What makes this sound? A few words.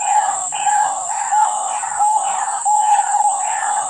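waterhen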